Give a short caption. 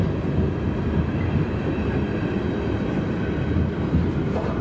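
Loaded intermodal container wagons of a freight train rolling steadily past at close range, a continuous rumble with the irregular clatter of wheels over rail joints.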